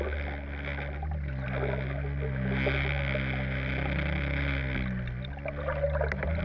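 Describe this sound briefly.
Water rushing and gurgling past a submerged camera as the sailboat moves through the sea, heard muffled through the camera's waterproof housing. It is a steady, deep sound.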